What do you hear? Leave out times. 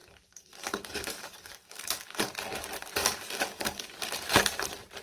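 Plastic packaging crinkling and rustling as it is handled and unwrapped.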